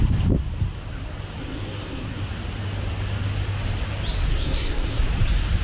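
Outdoor ambience: wind rumbling on the microphone, two thumps about half a second apart at the start, and a few short, high bird chirps in the second half.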